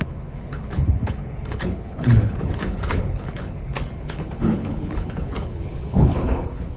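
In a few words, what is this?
elevator button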